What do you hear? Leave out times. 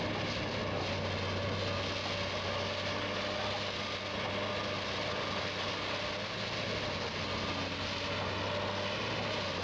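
Link-Belt 210 tracked excavator's diesel engine running under load as its bucket tears into a wood-frame house, with wood cracking and debris crashing down.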